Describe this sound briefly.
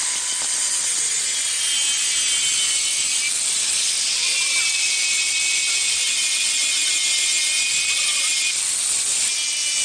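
Handheld electric angle grinder with a diamond polishing pad running against the edge of a granite slab: a steady high-pitched hiss and motor whine whose pitch wavers as the pad is pressed along the stone.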